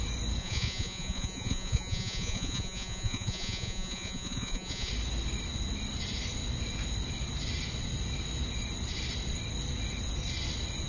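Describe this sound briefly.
Crickets chirping in a night-insect ambience.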